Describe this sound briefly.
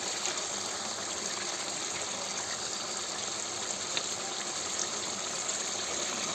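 Vegetables sizzling in a hot frying pan.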